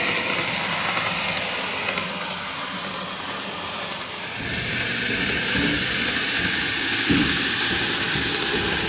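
Greenmax N gauge Kintetsu 12410 series model train running on TOMIX superelevated track: a steady rattling hiss of small wheels rolling over the rails. About halfway through the sound changes abruptly and grows fuller and a little louder as the train comes toward the camera.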